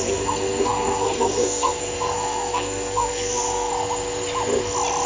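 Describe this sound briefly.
Outdoor bush chorus: a steady high-pitched insect drone.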